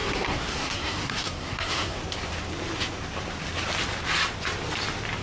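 Two chihuahua puppies play-fighting on artificial grass: light, scattered pattering and small clicks of paws and bodies scuffling on the turf, with a brief louder scuffle about four seconds in.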